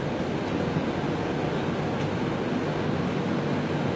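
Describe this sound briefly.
Steady rushing noise, even from low to high pitch and unchanging in level.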